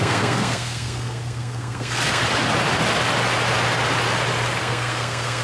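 Rushing noise like surf or wind that swells, drops back about half a second in, then swells again and holds, over a low steady hum.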